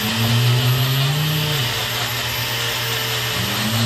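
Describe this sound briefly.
Angle grinder with a trimming disc running steadily against a cow's hoof claw.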